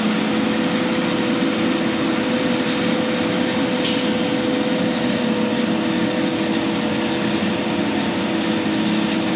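Heavy diesel machinery running steadily: an even engine drone with a steady humming whine. A short click about three and a half seconds in.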